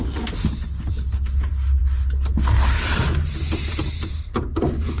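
A hand screwdriver backing out Phillips-head screws from a metal dashboard: faint scraping and turning noise, with a few sharp clicks near the start and again late on.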